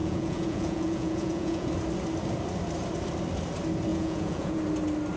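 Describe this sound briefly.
Inside a moving airport monorail car: steady rumble of the train running.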